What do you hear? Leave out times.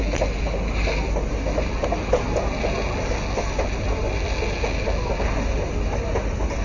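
Night-market street ambience: an indistinct murmur of people and voices.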